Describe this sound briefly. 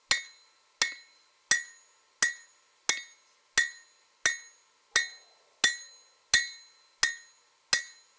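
Blacksmith's hand hammer striking a red-hot steel blade on an anvil, each blow ringing clearly from the anvil.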